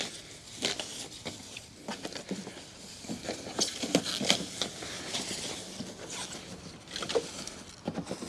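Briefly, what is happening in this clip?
Thin plastic bag crinkling and rustling as it is pulled off a mini-split air handler, with irregular crackles and a few louder rustles.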